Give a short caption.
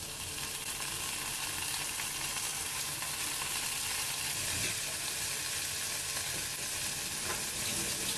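Bacon strips sizzling in a hot frying pan.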